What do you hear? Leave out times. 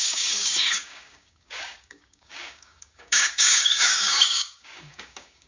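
Bursts of hissing compressed air from an air-compressor hose nozzle forced under a motorcycle's rubber handlebar grip, to break its glue so the grip comes off. Four blasts.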